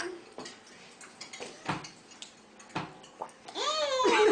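A spoon clinking a few times against a ceramic bowl at a dinner table. Near the end a high voice calls out, its pitch sliding up and down.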